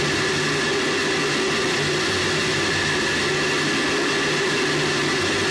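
Onboard booster-microphone sound from a spent Space Shuttle solid rocket booster falling back after separation: a steady, even rushing noise with a low hum beneath it.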